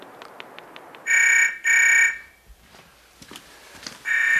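Landline telephone ringing in a double-ring cadence: a pair of short rings about a second in and a second pair near the end.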